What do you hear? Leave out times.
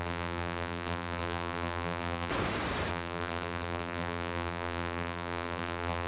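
Heavy thunderstorm downpour: rain pouring steadily, an even hiss of drops that holds at the same level throughout.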